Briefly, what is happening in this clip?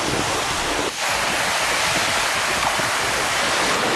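Mountain stream rushing over rocks, a steady roar of water, with wind buffeting the microphone in low gusts.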